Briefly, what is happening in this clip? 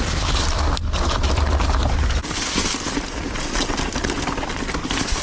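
Mountain bike riding over a dirt trail: steady tyre noise and rattling of the bike over bumps.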